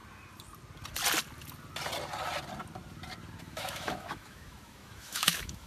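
Water sloshing and splashing in a handful of short bursts, one every second or so.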